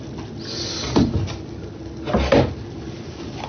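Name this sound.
water tap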